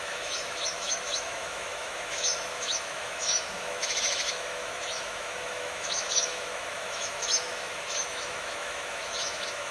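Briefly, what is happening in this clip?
Birds chirping: short, high calls in scattered bursts, with a couple of brief rapid trills, over a faint steady hum.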